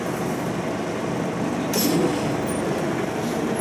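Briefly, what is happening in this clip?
Inside a city bus: the engine idles with a steady hum while the bus waits.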